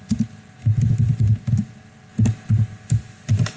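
Typing on a computer keyboard: quick, irregular keystrokes in four short bursts with brief pauses between them.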